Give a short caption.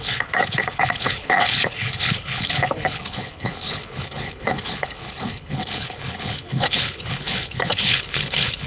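Stone roller rocked over a flat grinding stone (sil-batta) crushing sliced onions into a paste.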